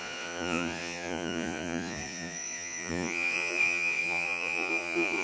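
Battery-powered ride-on toy car driving: its electric motor and gearbox whine, rising in pitch then holding steady about halfway through, over the rumble of its plastic wheels rolling on concrete.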